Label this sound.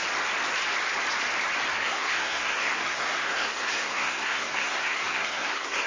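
audience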